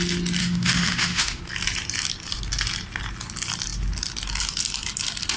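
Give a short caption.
Alexandrine parakeets biting and tugging at a foil-lined plastic snack packet.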